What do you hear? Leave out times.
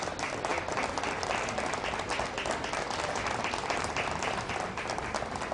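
Audience applauding.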